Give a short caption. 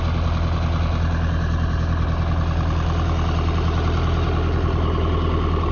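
Ferguson FE35 tractor engine running steadily while pulling a mounted plough through the soil.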